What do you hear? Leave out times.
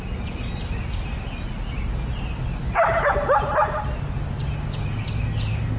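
Dog barking in short bursts of several quick barks.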